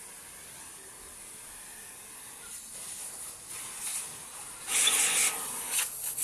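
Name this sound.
pneumatic tool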